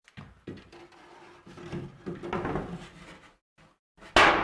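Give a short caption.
A loose plywood floor board scraping and rubbing as it is slid down into a plywood cockpit well.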